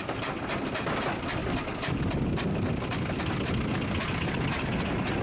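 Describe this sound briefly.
Steam road engine working close by.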